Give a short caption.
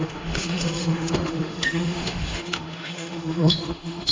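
Wild honeybees buzzing in a swarm around their disturbed nest, a steady droning hum. Several sharp clicks or snaps stand out over it.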